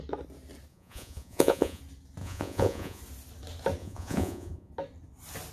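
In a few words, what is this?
cardboard template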